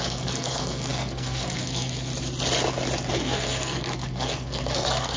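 Thin plastic packaging crinkling and tearing in irregular bursts as it is handled and pulled off a bottle of Japanese mayonnaise, with a louder crackle about two seconds in.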